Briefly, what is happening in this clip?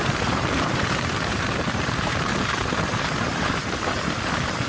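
Steady rushing noise aboard a small boat under way: wind and water rushing past the hull.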